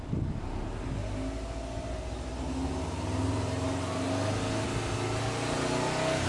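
Subaru Impreza WRX STI A-Line's turbocharged 2.5-litre flat-four, heard at the exhaust tips, revved with the car standing: the revs climb slowly over several seconds, then fall back near the end.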